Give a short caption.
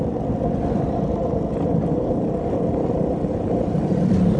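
Motorcycle engine running steadily on the move, its hum mixed with road and wind noise on the phone's microphone. A few brief knocks or rattles are heard along the way.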